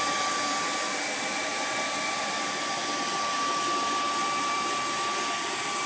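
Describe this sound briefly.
Hair dryer running steadily, a constant rush of air with a thin high whine, drying freshly applied fabric paint so it can be worked over again.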